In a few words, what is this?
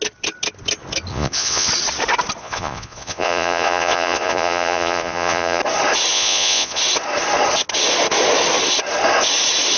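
drill press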